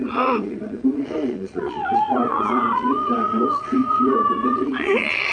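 Talking, with a high-pitched wavering wail from a child's voice over it, starting about one and a half seconds in and held for about three seconds.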